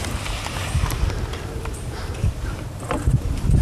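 Scattered light clicks and knocks from plastic lure packets and a plastic tackle box being handled, over a steady low rumble, with a couple of heavier thumps near the end.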